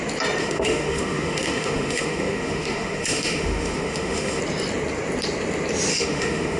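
Metal fork and spoon clink against a plate twice, about half a second and half a second in, then quiet eating noises with a few faint small clicks.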